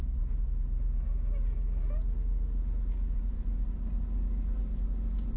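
1992 GMC Topkick's 366 tall-deck V8 running at a steady low drone, heard from inside the cab as the truck rolls along slowly.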